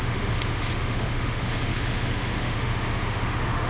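A car engine idling, heard as a steady low rumble from inside the car's cabin.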